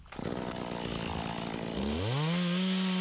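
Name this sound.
chainsaw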